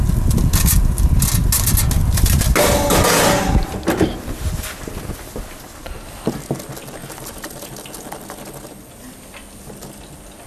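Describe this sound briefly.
Cloth rustling as hands are wiped on a tea towel.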